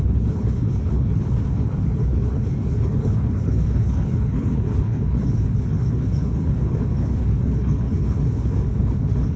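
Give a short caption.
Cabin noise of a high-wing turboprop airliner in descent: a steady, loud low rumble of engines and airflow, with a faint steady tone above it.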